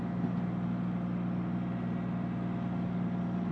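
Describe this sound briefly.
Fire truck's diesel engine running steadily with a constant low hum, with a few short sharp knocks scattered through it.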